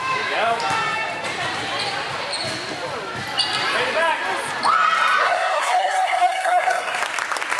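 A volleyball rally on a hardwood gym court: the ball is struck and bounces with sharp smacks, under players' shouts and calls. About four and a half seconds in comes one long held shout lasting about two seconds.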